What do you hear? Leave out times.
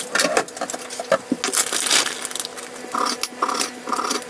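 Kitchen prep sounds: clinks and knocks of a pan and utensils, and a small knife slicing a tomato on a ceramic plate with a quick run of cutting strokes, over a faint steady hum.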